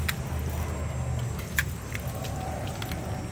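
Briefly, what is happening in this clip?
Renascence Bulldogge puppies chewing raw fish, with a handful of short sharp clicks scattered through, over a steady low rumble.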